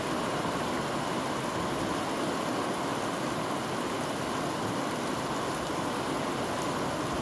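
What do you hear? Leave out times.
Heavy rain falling steadily, splashing into a brimming plastic rain barrel and onto the garden around it: an unbroken hiss of rain and splashing water.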